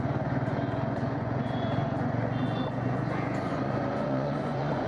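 Sport motorcycle's engine running steadily under the rider at low street speed, with an even pulsing drone.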